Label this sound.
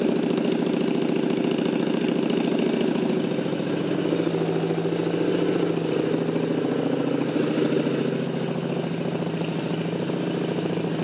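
motorcycle engine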